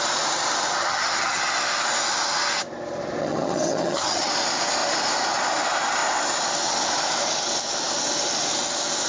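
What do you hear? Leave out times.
Harbor Freight 20 oz gravity-feed sandblast gun blasting sand with compressed air onto a painted metal strip: a steady, even hiss, with the gun working well after its modification.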